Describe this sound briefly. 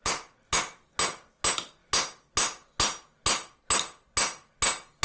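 Hand hammer striking a glowing steel bar on an anvil.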